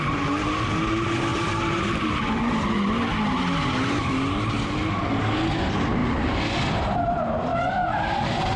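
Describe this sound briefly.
A drift car's engine revs up and down as the throttle is worked through a drift, over steady tyre screech from the sliding, smoking rear tyres.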